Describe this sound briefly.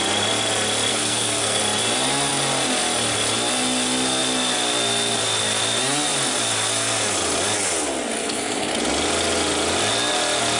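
Petrol chainsaw cutting through a log wall, its engine pitch sagging and recovering again and again as the chain loads and clears in the cut.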